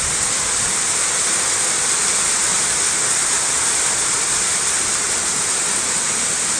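Fast-flowing floodwater rushing past in a steady, continuous wash of noise.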